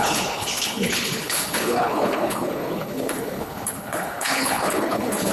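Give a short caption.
Table tennis balls clicking off rubber paddles and the table in a steady series of sharp hits, as a feeder serves backspin balls one after another and a player answers each with a forehand. Voices talk in the background.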